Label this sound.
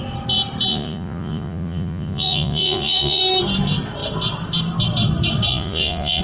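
motorcycle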